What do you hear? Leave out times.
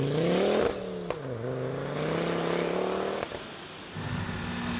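One sports car after another accelerating hard, each engine revving up steeply through the gears with a brief drop in pitch at every shift, the cars cut together back to back.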